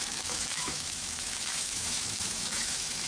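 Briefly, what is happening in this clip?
Egg, potato and onion fry sizzling in a non-stick kadai while a spatula stirs and scrapes it around the pan, the fry nearly done. The sizzle is a steady hiss.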